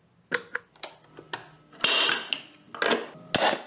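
A metal guitar-pedal enclosure being handled by hand: a run of sharp clicks and knocks, with a longer scraping rattle near the middle and another near the end.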